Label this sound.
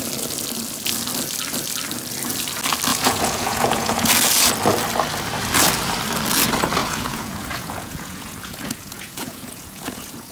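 water stream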